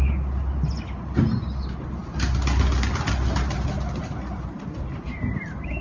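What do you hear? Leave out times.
Tippler pigeons flapping their wings as they come down to land on the loft.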